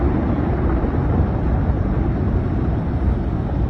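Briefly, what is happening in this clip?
Powder avalanche rumbling as snow pours down a mountainside: a steady, unbroken low rumble.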